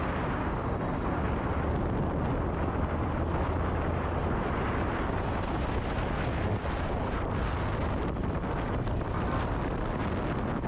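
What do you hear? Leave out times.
Steady wind rush on the microphone of a rider on a moving motorbike, with the bike's engine and the road noise underneath.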